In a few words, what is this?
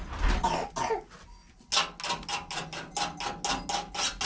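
paintbrush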